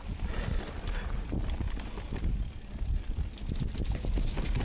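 Mountain bike riding over rough trail: a steady rumble of tyres and ground with irregular clatter and knocks from the bike, and wind on the microphone.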